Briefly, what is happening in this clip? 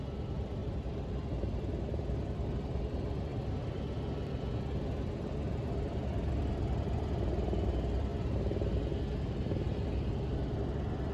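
Helicopter in flight heard from on board: a steady, loud drone of engine and rotor, with a faint steady high whine above it.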